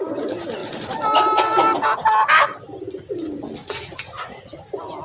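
Pigeons cooing over and over, with a few higher, sharper bird calls about one and a half to two and a half seconds in.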